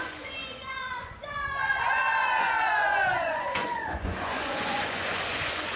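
A dolphin leaping from a show pool and crashing back in with a big splash, followed by a steady hiss of falling spray and churned water. Just before the splash, many spectators' voices rise in shouts and cheers, the loudest part.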